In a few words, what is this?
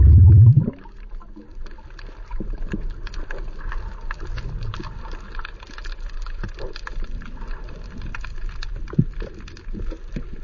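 water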